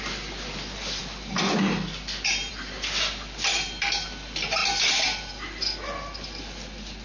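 A butcher's knife and meat knocking on a cutting board. There is one fuller thud about one and a half seconds in, then a quick string of short clattering knocks.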